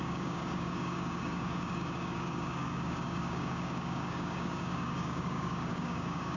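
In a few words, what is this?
excavator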